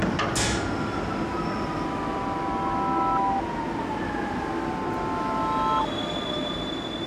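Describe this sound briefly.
Metro train running.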